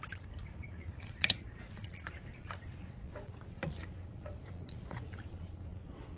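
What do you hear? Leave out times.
Cleaver slicing raw pork on a wooden chopping block, with scattered knocks of the blade on the wood and small birds chirping in the background.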